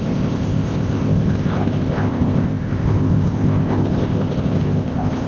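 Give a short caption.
Freight train cars rolling past at close range: a steady rumble of steel wheels on the rails from a string of loaded bulkhead flatcars.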